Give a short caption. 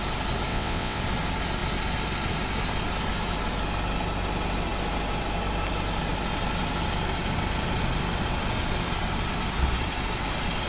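Steady low hum of a car engine idling, with faint even background noise and no sudden events.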